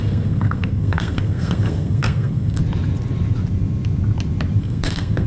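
Light, irregular clicks and taps of a plastic template guide and cutting blade being moved and pressed against poster board on a cutting mat, as paper strips are cut and scored; one sharper click comes about four and a half seconds in.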